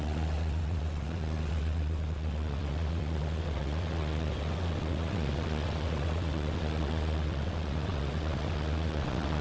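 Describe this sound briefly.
Cessna 172's piston engine and propeller running under power, a steady low drone.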